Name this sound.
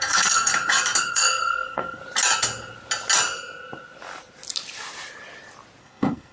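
dish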